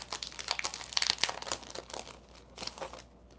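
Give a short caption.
Crinkly packaging being unwrapped and handled as a set of die-cut border dies is taken out of it.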